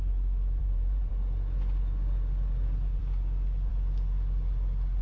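Freightliner semi-truck's engine and road noise heard from inside the cab while it drives, a steady low drone.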